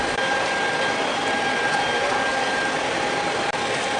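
Steady background noise of a large exhibition hall: an even hiss-like hum with a faint steady high tone running through it.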